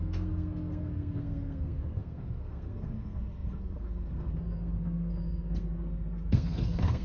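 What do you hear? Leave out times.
Scania K280CB bus with its DC09 diesel engine running.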